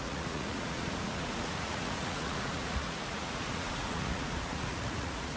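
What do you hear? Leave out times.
Steady rushing of falling water from the Krka waterfalls.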